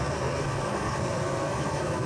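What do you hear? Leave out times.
Steady rush of creek water pouring over a small waterfall, an even, unchanging noise.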